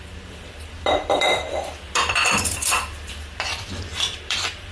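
Spoon and spatula scraping and clinking against a serving platter while potato salad is spread out: a quick run of short scrapes and clicks starting about a second in.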